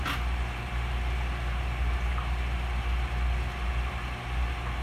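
Aquarium equipment running with a steady low hum and a faint, even hiss of moving water. There is a light click just after the start.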